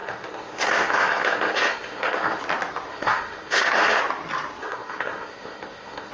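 Small plastic balls rattling and clattering around a plastic ball-track cat toy as kittens bat at them, in two busy bursts, about a second in and again near four seconds, with lighter clicks between.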